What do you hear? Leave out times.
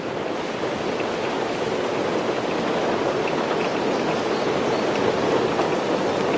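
Steady rushing water noise.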